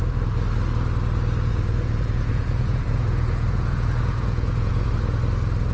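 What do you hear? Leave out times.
2019 BMW R nineT Pure's boxer twin engine running steadily.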